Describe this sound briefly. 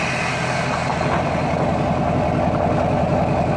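A vehicle engine running steadily.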